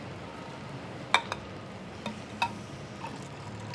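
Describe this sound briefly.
Whisky poured from a glass bottle into a thermos flask, over a steady low background hum.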